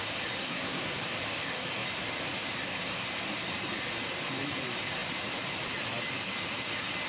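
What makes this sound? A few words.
waterfall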